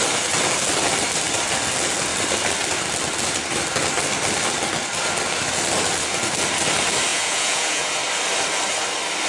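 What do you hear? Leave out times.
Ground firework fountains spraying sparks, a loud continuous hiss.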